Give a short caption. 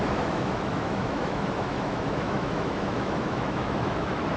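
Mountain stream rushing over rocks.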